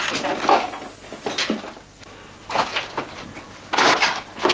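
Irregular knocks, scrapes and crunches of rubble and broken wood being disturbed, with a louder cluster about four seconds in.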